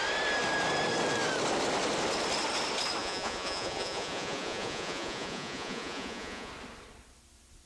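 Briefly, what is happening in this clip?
The Phoenix, a wooden roller coaster, with its train rumbling past on the wooden track, with high squeals over the rumble.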